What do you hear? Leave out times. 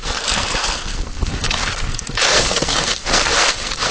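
Wind rumbling on the microphone, with several bursts of dry rustling as palm-leaf-wrapped bundles are handled and pressed down into a charcoal pit.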